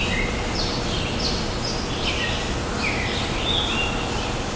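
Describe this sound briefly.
Several small birds singing, with many short, high chirps and trills overlapping throughout, over a faint steady hum and low outdoor background noise.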